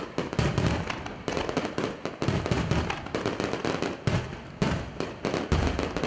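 Star mine fireworks salvo: many aerial shells launching and bursting in quick succession, a dense run of sharp cracks with heavy booms about every second, thinning out near the end.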